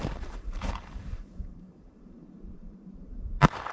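A single shot from a .22 long rifle pocket pistol loaded with 40-grain round-nose rounds: one sharp crack about three and a half seconds in, followed by a fading echo.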